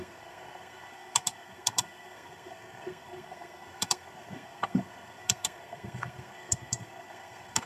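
Computer mouse and keyboard clicks: about a dozen sharp, quiet clicks, several in quick pairs like double-clicks, with a few softer taps between.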